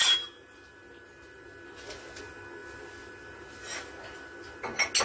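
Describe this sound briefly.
Steel parts of a gravity boot clattering and clanking while being worked at a hydraulic press and workbench.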